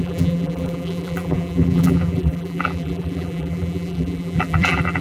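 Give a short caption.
Glazed ceramic bonsai pot being handled and turned: several short clinks and knocks.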